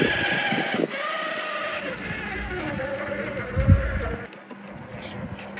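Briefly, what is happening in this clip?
A 1/10-scale RC rock crawler's electric motor whining as it climbs the rocks.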